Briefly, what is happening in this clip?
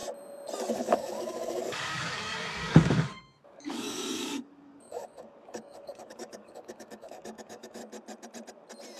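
Small electric motors of a LEGO Technic wheeled robot whining and straining in bursts that start and stop abruptly as it climbs a book.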